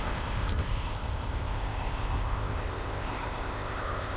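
Kenworth T660 semi truck's diesel engine running steadily, heard from inside the cab, with one short click a little under a second in.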